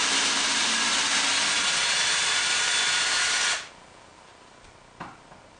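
Cordless drill running steadily with a loud, hiss-like whir, then stopping abruptly about three and a half seconds in. A couple of faint clicks follow.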